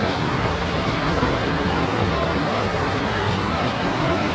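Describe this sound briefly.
Steady rush of water from a mountain river tumbling over a small rocky cascade.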